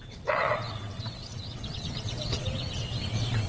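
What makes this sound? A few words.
deer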